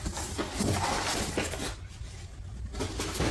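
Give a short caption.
Cardboard box flaps and plastic packaging bags rustling and crinkling in irregular bursts as the contents are unpacked, with a couple of light knocks.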